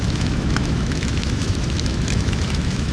Braník woodland, a stormy night, rain and wind, Nad Údolím, Praha, Czechia - A stormy night. Wind and rain on crackly leaves.
Recorded from a continuous audio steam set up at this location in a low bush and left overnight until the following morning. After dark no birds sang. One plane passes overhead. The background drone is the area's constant traffic. The close sounds are rain drops falling on dead leaves and wind ruffling through the undergrowth. Despite the rain the leaves are very dry and crackly. The movements heard trace sharp gusts of wind at ground level.